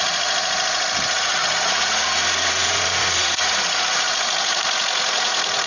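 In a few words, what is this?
car engine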